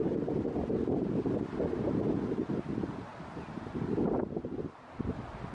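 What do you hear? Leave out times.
Wind buffeting the microphone in gusts, a low rumbling rush that swells and drops off repeatedly.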